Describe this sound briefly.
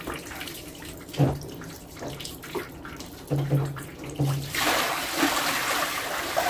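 Water running through a handheld shower head onto a small dog standing in a plastic basin.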